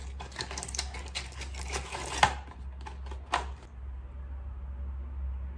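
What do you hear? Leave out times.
Close handling of a cardboard supplement box and a plastic-and-foil blister pack of capsules.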